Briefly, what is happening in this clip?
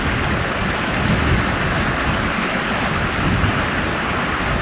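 Steady wind noise on the microphone.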